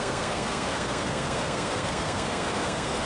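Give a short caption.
Model jet turbine in flight, picked up by a camera mounted right behind the engine: the turbine and the rushing air merge into one loud, steady hiss with no distinct engine tone or change in pitch.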